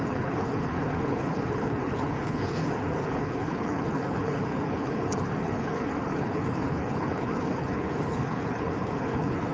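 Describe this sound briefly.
Airbus A319 cabin noise in flight: the steady rush of the jet engines and airflow heard from a window seat.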